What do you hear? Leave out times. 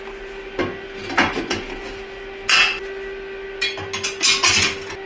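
Magnetic welding squares and steel square tubing clanking as the magnets are set onto a steel frame: a string of separate metallic knocks and clicks.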